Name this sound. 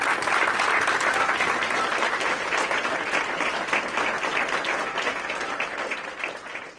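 audience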